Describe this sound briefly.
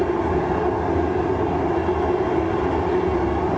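Steady roar of a glassblowing studio's gas-fired furnace burners.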